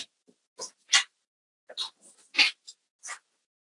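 Papers being handled and shuffled on a table: a string of short, separate rustles, about eight in four seconds.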